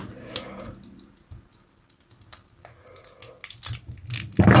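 Two 1-kilo Cook Islands silver coin bars in plastic wrapping being handled: light clicks and taps as they are gripped and shifted, then one loud, heavy knock near the end as the metal bars strike.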